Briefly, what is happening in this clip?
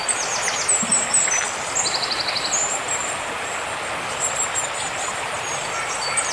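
Steady rush of the swollen, flooding Dikhow river.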